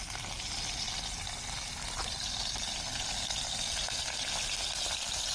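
Food frying in oil in a small steel camping pan over a gas canister stove: a steady sizzle with a few small crackles, growing louder in the last couple of seconds.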